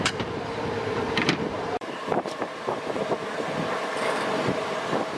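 Steady background rumble and hum at a noodle cart, broken by a few light clinks and taps of the wire noodle strainer against bowls and the pot.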